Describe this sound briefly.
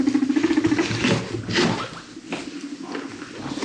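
Guinea pig rumbling: a low, buzzing purr-like rumble that comes in three spells.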